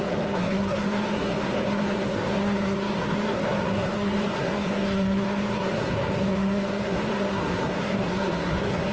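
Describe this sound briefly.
John Deere 8360R tractor's six-cylinder diesel running steadily under load, driving an Eschlböck Biber 84 wood chipper that is chipping brush and blowing the chips into a trailer. A steady drone.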